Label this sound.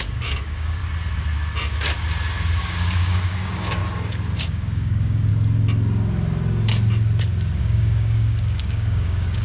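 rumble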